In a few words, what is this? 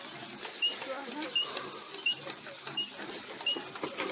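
hand crank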